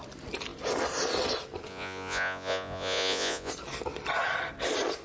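Close-miked sounds of a cooked goat head being pulled apart by gloved hands: meat and cartilage tearing and rubbing against bone in several rasping bursts, each under a second long.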